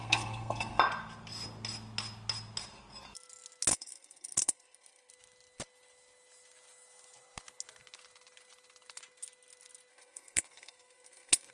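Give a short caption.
Caked dirt being scraped and knocked out of a rusty metal motor terminal box: a run of sharp metallic clicks, scrapes and clinks, with the box ringing briefly under some strikes. The sound breaks off and changes abruptly a few times.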